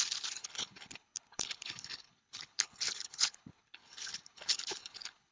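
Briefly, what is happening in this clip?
Clear plastic packaging bags crinkling and rustling in irregular spurts as cables are pulled out of them, with a few sharp clicks as items are handled and set down.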